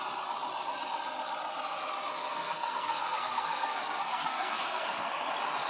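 Model locomotive's ESU LokSound decoder playing a recorded EMD 8-645 diesel engine through a small speaker, running steadily and getting louder as the locomotive approaches. There is little deep bass in the sound.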